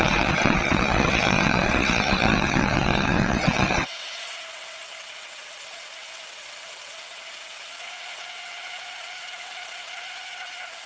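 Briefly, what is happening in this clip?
Homemade waste-oil burner.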